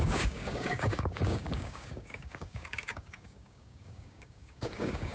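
Camera being handled: irregular knocks, taps and rustling, cut off by a second or so of dead silence a little past halfway, after which soft rustling resumes.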